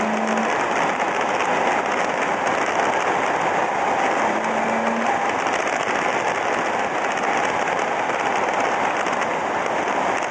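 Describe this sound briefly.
A car driving along a rural road: a steady, rough rush of tyre and wind noise.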